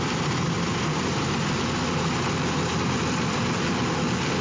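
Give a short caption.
Kubota DC-105X combine harvester's diesel engine and threshing machinery running steadily under load as it cuts rice.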